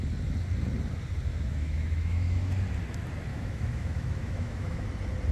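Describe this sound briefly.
Fountain jets splashing steadily into the basin, a continuous hiss of falling water, over a low steady rumble.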